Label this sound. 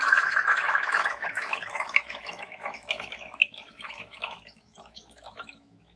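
pouring water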